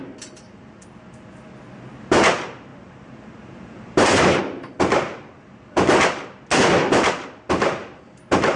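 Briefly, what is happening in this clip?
Crusader Broadsword .308 semi-automatic rifle fired at an indoor range: about twenty shots at an uneven pace, some in quick pairs and short strings, each crack trailing a brief echo off the range walls.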